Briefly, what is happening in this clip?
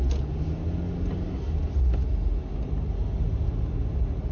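Inside the cabin of a 2001 Suzuki Swift with its 1.3-litre four-cylinder engine, the engine and tyres rumble steadily as the car drives on a snow-covered road.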